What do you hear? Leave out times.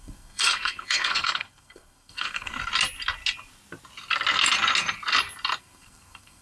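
Metal clinks and rattles from a hydraulic floor jack and its steel handle being fitted and worked, coming in several irregular clusters of short clicks.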